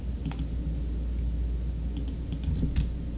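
A few faint, scattered computer clicks from keys or mouse as the display is switched, over a low steady hum.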